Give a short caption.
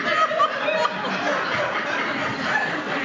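People laughing and chuckling, with short bursts of voices rising and falling.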